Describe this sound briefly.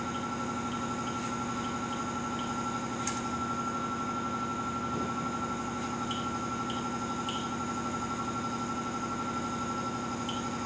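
Steady mechanical room hum with a constant high tone, broken by a few sharp clicks and knocks from parts and tools being handled on a bicycle being assembled.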